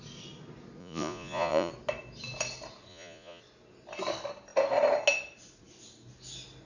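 Spoon and spice containers clinking and tapping while spices are measured out for a marinade: a scattering of light, irregular clinks, a few ringing briefly.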